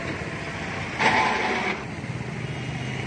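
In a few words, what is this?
traffic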